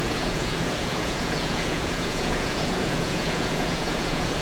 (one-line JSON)
{"date": "2020-01-25 15:00:00", "description": "This tide/irrigation control gate has 5 large steel plate gates...they swing freely at the bottom end like free-reeds in a Sho or harmonica...one gate had an interesting modulating low tone happening, so I recorded the sound in the gap between the steel plate gate and the concrete housing structure of all 5 gates...", "latitude": "34.88", "longitude": "127.48", "altitude": "2", "timezone": "Asia/Seoul"}